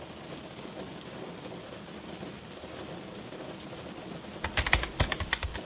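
Fast typing on a computer keyboard, a quick run of clicks lasting about a second near the end, over a faint steady hiss of rain.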